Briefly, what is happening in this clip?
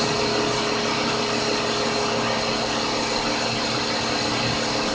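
Pump of a home-made foaming car-wash system running steadily.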